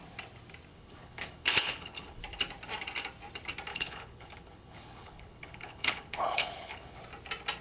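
Blue plastic graphics card bracket of a Dell Precision T3500 being worked into its latching indents in the steel case: irregular plastic clicks and knocks, with a louder cluster about one and a half seconds in and another about six and a half seconds in.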